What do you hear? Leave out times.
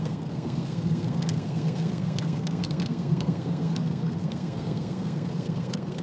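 Inside a moving car: a steady low hum of engine and tyres on a wet road, with scattered sharp ticks of rain striking the windscreen.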